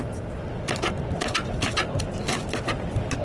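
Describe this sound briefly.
Kitchen knife slicing carrot into thin strips on a plastic cutting board.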